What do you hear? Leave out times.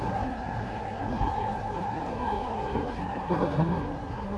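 Odakyu Series 1000 electric train with SiC-MOSFET VVVF traction control running, its traction-motor whine climbing slowly in pitch and growing louder as the train gains speed.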